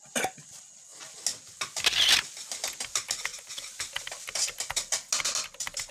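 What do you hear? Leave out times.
Metal kitchen utensils clattering and scraping in quick, irregular clicks and clanks, as a spatula stirs fried rice in a wok.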